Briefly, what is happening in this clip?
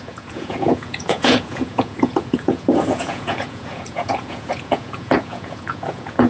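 Small dog licking a face close to the microphone: a run of irregular wet smacks and clicks.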